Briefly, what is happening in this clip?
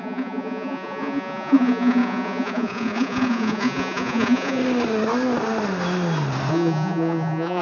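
Rally car engine revving hard, its pitch climbing and dropping repeatedly with gear changes and lifts off the throttle.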